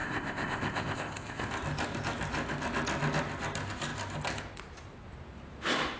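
80-grit sandpaper rubbed by hand back and forth over the metal of a Chevy van radiator, quick rasping strokes several a second, taking corrosion off around pinholes so the solder will stick. The strokes stop about four and a half seconds in, and near the end comes one short, loud rush of noise.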